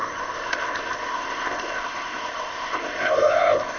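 Steady rush of a flooded stream with a steady high tone underneath, and a person's voice calling out briefly about three seconds in.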